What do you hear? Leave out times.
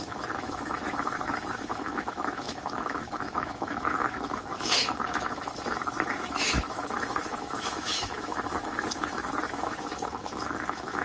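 Flour-dredged pieces of deer backstrap frying in hot oil in a cast-iron skillet, a steady sizzle and crackle.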